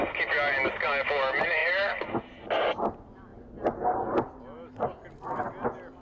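Raised, unclear voices of people calling out for the first two seconds, then scattered quieter voice fragments broken by a few sharp clicks.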